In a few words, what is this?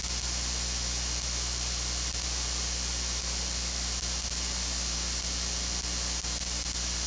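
recording noise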